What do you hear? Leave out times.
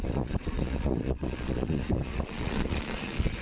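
Mountain bike riding on a dirt trail: steady rushing wind over the microphone and tyre noise, with scattered knocks and rattles of the bike over bumps.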